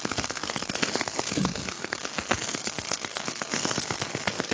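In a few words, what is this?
clicks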